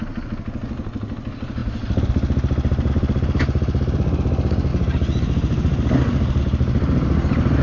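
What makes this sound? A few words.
motorcycle engine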